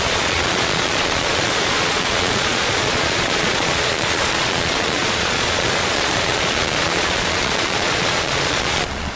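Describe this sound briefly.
Steady rushing of falling water from a nearby waterfall.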